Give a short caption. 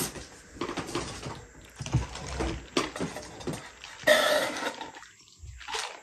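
Soft rustling and clicking of a paper straw wrapper and a paper fast-food drink cup being handled.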